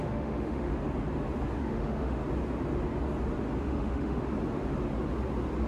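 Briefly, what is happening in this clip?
Tea-processing machinery running with a steady, loud mechanical drone and low hum.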